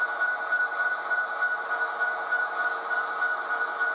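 Sound decoder of an HO-scale SD70ACe model locomotive playing a diesel engine idling through its small on-board speaker: a steady hum with a constant high whine on top.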